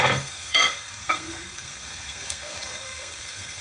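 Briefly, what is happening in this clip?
A wooden spoon scooping and scraping stiff ugali out of a metal pot and knocking against the pot and bowl, in scattered knocks and scrapes.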